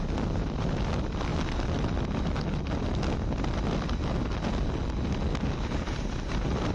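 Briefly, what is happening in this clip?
Heavy wind buffeting the microphone on a Honda SP 125 motorcycle accelerating hard at highway speed toward its top speed, with the 124 cc single-cylinder engine and tyre noise underneath. The noise is loud and steady throughout.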